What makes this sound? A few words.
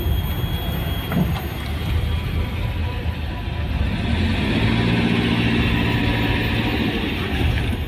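vehicle engine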